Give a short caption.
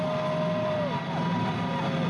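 Concert crowd cheering and roaring.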